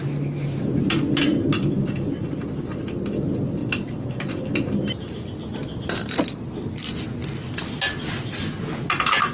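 Metal clicks and clinks of a hand wrench on the oil drain bolt of a Kawasaki ZX6R's oil pan as the bolt is refitted and tightened after an oil change. The sharp ticks come irregularly, thickest in the second half, over a faint low hum in the first half.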